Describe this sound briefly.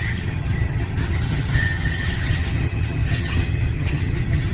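Freight train cars rolling past: a steady low rumble of wheels on rail, with steel wheels squealing now and then.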